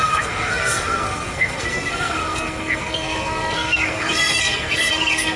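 Small birds chirping: many short calls that rise and fall in pitch, turning into a fast run of repeated chirps, about four a second, in the last second and a half. A faint steady hum sits underneath.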